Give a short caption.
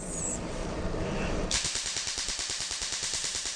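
Laser handpiece firing rapid pulses onto a carbon peel mask.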